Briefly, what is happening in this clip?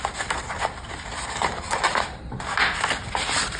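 Paper notebook being slid and pressed into the sleeves of a vinyl notebook cover.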